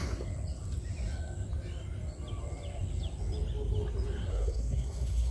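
Open-field ambience: a steady low rumble with faint, scattered bird chirps, and a brief burst of noise just after the start.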